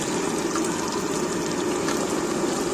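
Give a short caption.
Small fritters deep-frying in a blackened iron kadai of hot oil, the oil sizzling and bubbling steadily.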